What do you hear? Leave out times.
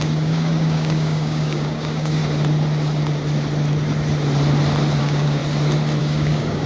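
Jet ski engine running steadily at speed, a constant drone over rushing water and wind on the microphone.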